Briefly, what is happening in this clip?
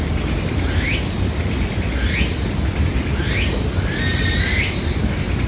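Insects chirring steadily in two continuous high tones, the lower one finely pulsed.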